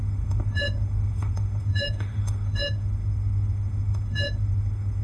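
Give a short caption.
Masimo Rad-5 pulse oximeter giving about seven short, identical beeps at uneven intervals as its front buttons are pressed to step through the settings menus, over a faint steady low hum.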